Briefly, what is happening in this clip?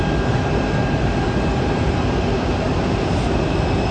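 Airbus Beluga XL's twin Rolls-Royce Trent 700 turbofans running with a steady roar.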